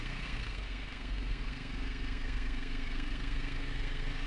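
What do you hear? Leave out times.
KTM 450 EXC's single-cylinder four-stroke engine running as the motorcycle is ridden, with a steady low rumble.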